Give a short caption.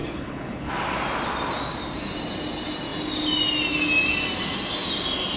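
Trenitalia ETR 610 Pendolino high-speed train pulling slowly into the platform, its wheels squealing in high, wavering tones over a steady low hum.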